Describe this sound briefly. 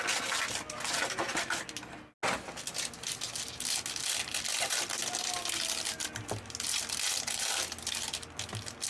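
Foil wrappers of football trading-card packs crinkling and tearing open, mixed with rapid clicking and flicking of cards being handled and sorted.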